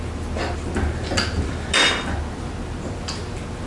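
A few light metallic clicks and clinks from a horizontal metal-cutting bandsaw being handled at its vise and frame, the sharpest one about two seconds in with a short high ring. A faint steady low hum runs underneath.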